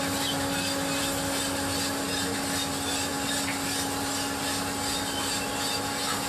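Coffee roasting machine running mid-roast with its exhaust fan: a steady mechanical hum with one constant tone.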